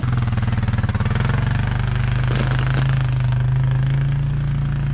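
Four-wheeler (ATV) engine running steadily at low speed with an even, low hum.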